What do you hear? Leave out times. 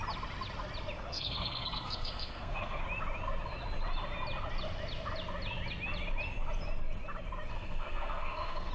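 Several wild eastern turkey gobblers gobbling again and again, the gobbles overlapping. Songbirds trill now and then.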